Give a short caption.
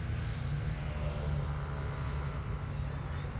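A motor vehicle's engine running steadily nearby.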